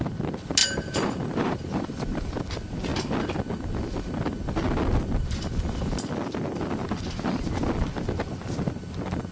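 Wind buffeting the microphone as a steady low rumble. A couple of sharp metallic clinks ring out about half a second in, from the flagpole's halyard clips as the flag is fastened on.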